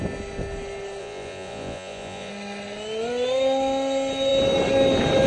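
Electric motor and 6x4 propeller of an RC foam jet, a steady whine that rises in pitch about three seconds in as the throttle is opened and then holds. A rushing noise joins it near the end.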